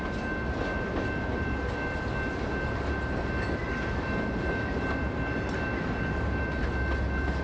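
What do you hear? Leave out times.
Freight cars of a Union Pacific local train rolling steadily past over a grade crossing, with constant wheel-on-rail noise and clatter.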